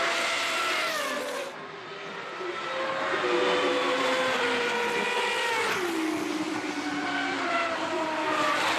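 Single-seater racing cars at full throttle passing one after another down the straight, their high-revving engines dropping in pitch as each goes by: about one and a half seconds in, around six seconds in, and again near the end.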